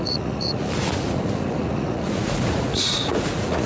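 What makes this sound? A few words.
cricket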